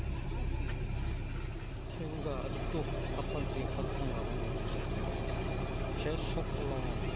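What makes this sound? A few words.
boat engine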